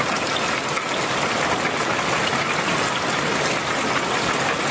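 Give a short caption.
Very heavy rain, with runoff pouring in streams off the edges of clay-tiled roofs and splashing below; a dense, steady rush of water.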